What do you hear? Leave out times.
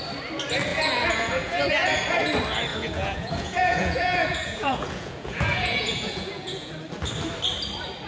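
A basketball bouncing on a gym floor during play, with voices calling out in an echoing hall.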